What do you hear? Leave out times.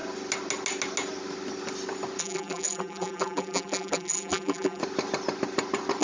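Hammer tapping a seal down into the bore of a steel tractor hub, metal on metal.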